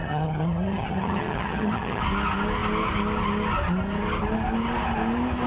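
A drift car's engine heard from inside its stripped, roll-caged cabin, revving up and down in repeated surges of about a second each while the tyres skid on the track. Near the end there is a quick rev blip.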